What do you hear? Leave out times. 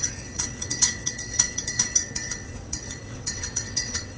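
Metal teaspoon stirring coffee in a ceramic mug, clinking against the inside of the mug.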